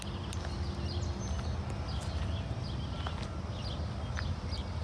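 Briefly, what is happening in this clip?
Footsteps on asphalt, a few scattered sharp steps, over a steady low hum.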